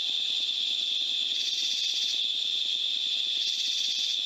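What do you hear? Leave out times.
Steady, high-pitched insect chorus.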